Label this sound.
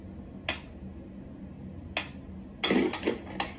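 metronome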